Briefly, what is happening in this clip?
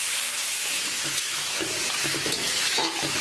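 Spice masala sizzling in hot oil as crushed fried fish heads are stirred into it, with a spatula scraping and clicking against the pan a few times.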